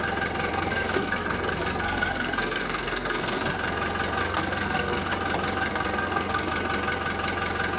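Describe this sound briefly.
Fiat 640 tractor's four-cylinder diesel engine running steadily at idle.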